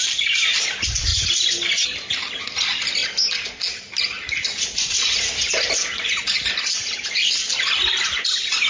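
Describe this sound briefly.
Budgerigars chattering and warbling: a dense, unbroken stream of quick chirps and squawks, the chatter of a breeding pair.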